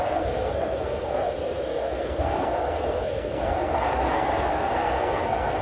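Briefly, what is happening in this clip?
A steady low rushing rumble fades in and swells and ebbs.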